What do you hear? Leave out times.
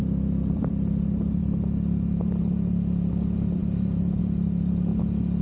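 Aprilia RS 660 parallel-twin engine through a Mivv Delta Race aftermarket exhaust, heard from on the bike while riding. It cruises at steady revs.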